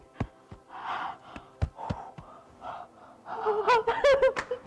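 A woman gasping and crying out with joy and relief at good news. Breathy gasps and several sharp smacks come in the first two seconds, then a run of high, wavering cries near the end.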